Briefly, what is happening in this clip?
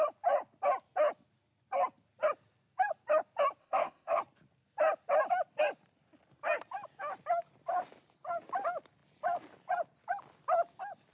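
Beagles giving tongue while running a rabbit's track.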